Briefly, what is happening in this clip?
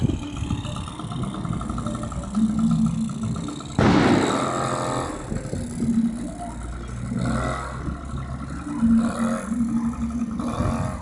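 Suzuki LT50 quad's small two-stroke engine running as it is ridden, the revs rising and falling.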